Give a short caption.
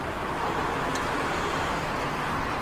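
Steady city traffic noise across a river.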